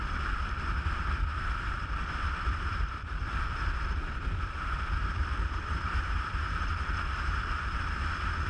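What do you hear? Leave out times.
Motorcycle riding at steady road speed, heard from an onboard camera: a continuous rush of wind and engine noise, heaviest in the low rumble, with no change in pace.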